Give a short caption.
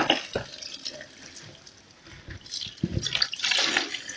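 Salty pickling brine poured into a large glass jar of onions, the liquid splashing and gurgling in unevenly, with a few sharp knocks and clinks against the jar.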